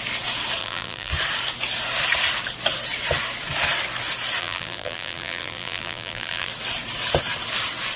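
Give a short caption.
Plastic-gloved hands mixing sliced pork in soy sauce marinade in a metal bowl: wet squishing of meat and gloves, with irregular soft knocks and clicks as the pieces hit the bowl.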